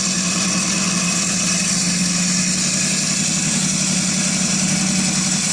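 Gryphon diamond bandsaw running steadily, its water-cooled diamond wire blade cutting through a piece of acanthastrea coral: a constant motor hum with a high hiss over it.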